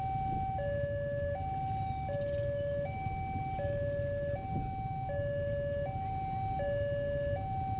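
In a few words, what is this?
level crossing alarm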